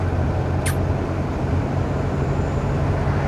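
Truck's diesel engine droning steadily at cruise, with tyre and road noise, heard from inside the moving cab.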